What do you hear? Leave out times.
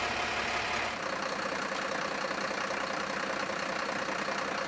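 Fire trucks' diesel engines idling steadily, heard in several short takes that change in level.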